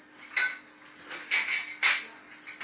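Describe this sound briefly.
Steel chair-frame parts clanking and knocking as they are worked.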